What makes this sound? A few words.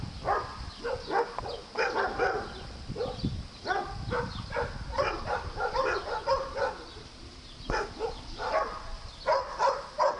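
dog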